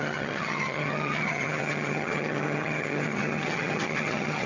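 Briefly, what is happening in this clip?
Children's battery-powered ride-on toy car driving: a steady electric motor and gearbox whine over the rumble of its hard plastic wheels rolling on rough paving, with a few sharp clicks.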